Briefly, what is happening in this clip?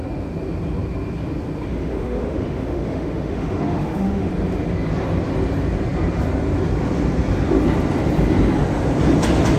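A garbage train of R42 subway cars approaching through the tunnel, its rumble growing steadily louder.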